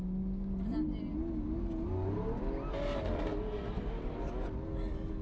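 Lamborghini Aventador SV's 6.5-litre V12 accelerating hard, heard from inside the cabin. The engine note jumps up about half a second in and climbs for a couple of seconds, then drops back as it shifts up a little past halfway and holds at a steady higher pitch.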